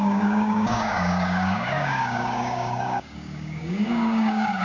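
Car drifting: the engine revs up and down while the tyres squeal. The sound changes abruptly about a second in and again about three seconds in, as if separate clips are cut together.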